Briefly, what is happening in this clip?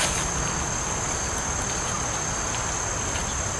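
A steady, high-pitched chorus of crickets, with occasional soft rustles and light knocks as plastic fence netting is handled.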